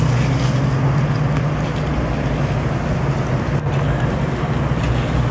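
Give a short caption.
A steady low engine hum under a continuous hiss, unchanging throughout.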